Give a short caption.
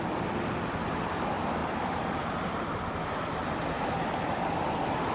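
Street traffic noise with a steady low hum.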